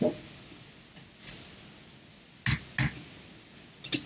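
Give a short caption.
Computer mouse clicking a few times: faint scattered clicks.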